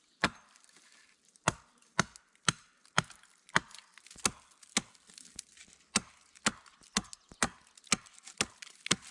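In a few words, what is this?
axe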